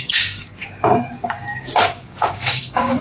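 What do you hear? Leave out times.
Kitchen knife cutting garlic cloves on a plastic cutting board.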